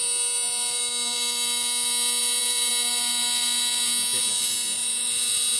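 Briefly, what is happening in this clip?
Homemade battery-powered step-up inverter for electric fishing of tilapia, buzzing steadily with a high whine while it lights a halogen bulb. That it can light a halogen bulb and not just an LED is the sign that it is strong enough to shock tilapia.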